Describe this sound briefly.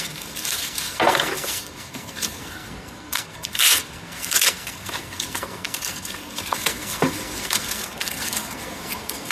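Plastic wrapping being pulled off thin wooden panels, with crinkling and scattered sharp knocks and clatters as the light wooden panels are handled and set down on a plastic table.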